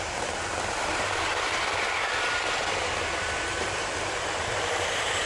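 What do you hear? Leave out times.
00 gauge model train running on sectional track, its small electric motor and wheels rattling steadily.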